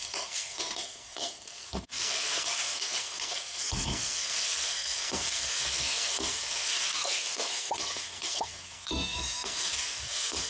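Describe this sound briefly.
Shrimp and broccoli sizzling in a hot wok, stirred and tossed with a perforated metal skimmer that scrapes and knocks against the wok in frequent short clicks.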